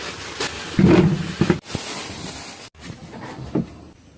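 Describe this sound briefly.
Water running from a tap into a sink, in two spells.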